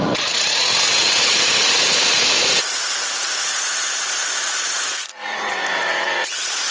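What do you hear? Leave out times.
Bauer corded 1/2-inch impact wrench tightening semi truck wheel lug nuts. The motor whirs as it spins a nut down.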